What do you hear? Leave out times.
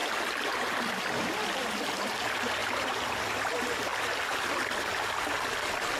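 A stream running steadily, an even rush of flowing water.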